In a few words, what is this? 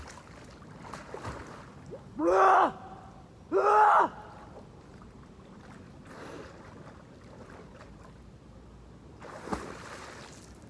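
person gasping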